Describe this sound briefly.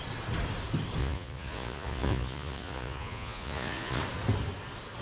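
A pack of electric RC short course trucks racing on an indoor carpet track: motors whining as they accelerate, with frequent knocks and clatter as the trucks land jumps and bump the track boards.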